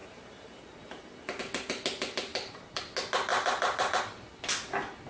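Spoon stirring in a small cup, clicking quickly against its sides about six times a second for a few seconds, then a few single taps.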